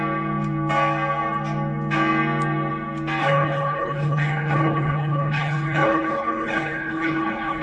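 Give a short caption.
Two church bells, a large one cast in 1515 and a small one cast in 1650, tuned to C-sharp and G, ringing together.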